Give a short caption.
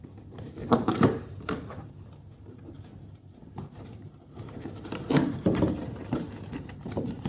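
Cardboard figure box being handled and opened: flaps and the inner carton sliding, scraping and tapping.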